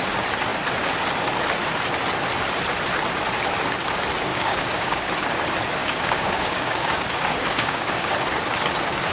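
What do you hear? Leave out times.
Rain falling steadily: an even hiss of many small drops landing.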